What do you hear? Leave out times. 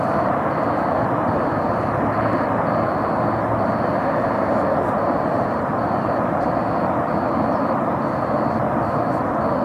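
Steady outdoor background roar with no distinct bird calls, unchanged throughout. A faint high-pitched tone flickers on and off above it.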